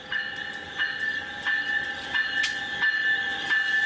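NJ Transit locomotive's bell ringing steadily, about three strikes every two seconds, as the train approaches, over the low running rumble of the train.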